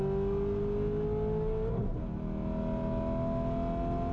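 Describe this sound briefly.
Straight-piped, cammed 2009 Corvette C6's LS3 V8 at full throttle, heard from inside the cabin, pulling hard through the gears of its six-speed manual.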